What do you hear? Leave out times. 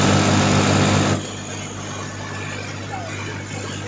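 Tractor-driven wheat thresher running under the engine's steady drone.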